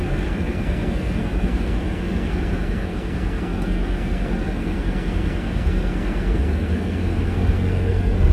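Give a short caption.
Car driving along a street, heard from inside the cabin.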